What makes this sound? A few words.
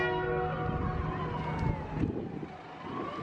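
train horn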